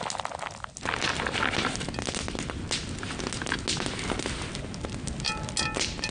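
Frozen blueberries poured from a bag into an aluminium Dutch oven: the bag rustles, and there are many small, irregular clicks as the berries drop in.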